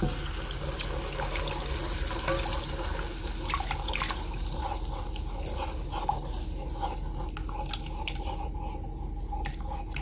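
Thin starch batter poured in a stream into a pot of boiling water and stirred with a wooden spoon: wet splashing and dripping with scattered light taps of the spoon on the pot. A bubbling hiss fades about halfway through.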